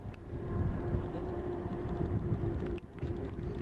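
Boat engine running with a steady hum, under a low rushing of wind buffeting the microphone.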